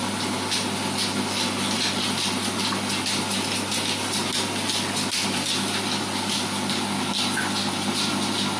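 Reef aquarium running: a steady pump hum and hiss, with irregular small splashes and drips of water, several a second.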